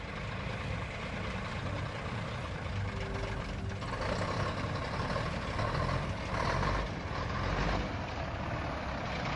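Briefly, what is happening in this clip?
Heavy truck engines running.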